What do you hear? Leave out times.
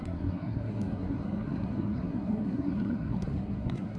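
Boeing 737-800 jet engines running during taxi, heard inside the passenger cabin as a steady low rumble.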